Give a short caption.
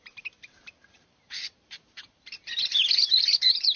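Sooty-headed bulbuls chirping in bursts of quick, bright calls with short pauses between.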